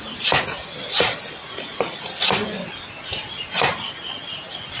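Cleaver chopping on a thick wooden chopping block: about six separate knocks, spaced unevenly about a second apart.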